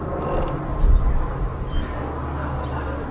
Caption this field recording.
The sound of the wind, On the streets of a small village, Zoom H6 MS